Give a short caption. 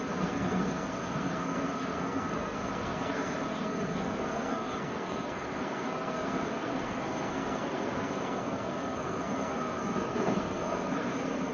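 Eidan 05 series (N05) subway train heard from inside the car while running between stations: steady rumble of wheels on rail.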